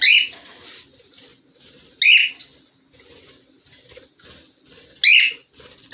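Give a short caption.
Cockatiel calling: three loud, short, high-pitched whistled calls.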